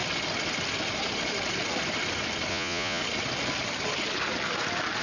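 Lego train's small electric motor running with a steady whine and rolling noise, heard from on board, over the chatter of people in the hall.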